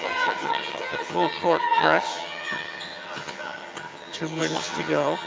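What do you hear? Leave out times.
Basketball being dribbled on a hardwood gym floor during live play.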